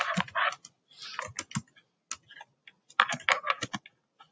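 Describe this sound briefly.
Typing on a computer keyboard: quick runs of key clicks separated by short pauses.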